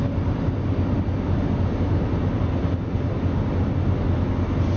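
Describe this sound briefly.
Steady low mechanical drone of a ship-to-shore gantry crane's machinery running as it lowers a heavy transformer, with a few faint knocks.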